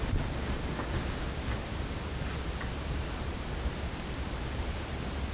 Sound effects > Human sounds and actions
My using my vibrator on my tight wet pussy
moan, orgasm, pussy, sex